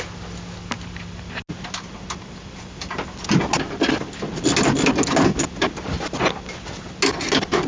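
Light metallic clicks and clinks as a throttle linkage rod with brass bushings and nylock nuts is fitted by hand to a carburetor's throttle arm, in scattered clusters from about three seconds in. A wrench clicks on the nut near the end.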